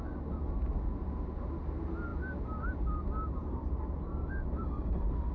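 Road noise inside a moving car's cabin: a steady low rumble with tyre hiss on a rain-wet road.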